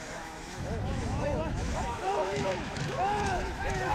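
Several voices shouting and calling out over one another in short rising-and-falling cries, over a steady low rumble. They grow louder about a second in.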